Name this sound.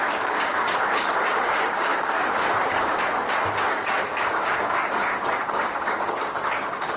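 applause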